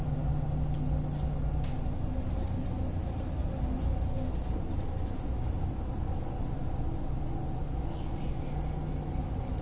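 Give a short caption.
Steady low drone of shipboard machinery, with a thin high tone running through it. A few faint metallic clicks come from hand tools working on a hydraulic flow control valve block.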